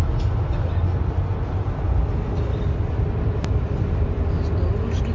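Steady low rumble of a car driving on the road, heard from inside the cabin, with one brief click about three seconds in.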